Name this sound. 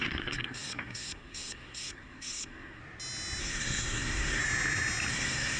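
wind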